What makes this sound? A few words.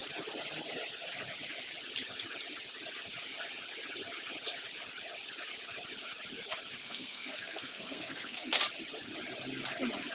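wall bracket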